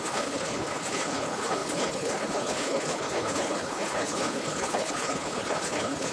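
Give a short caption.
A RISO 9050 high-speed inkjet printer running a long duplex print job.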